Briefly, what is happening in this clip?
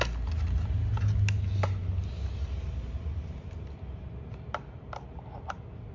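Scattered light clicks and taps of hard plastic as a toy RC drift car's body, wheels and chassis are handled and turned over in the hands, with a few sharper knocks, over a steady low rumble.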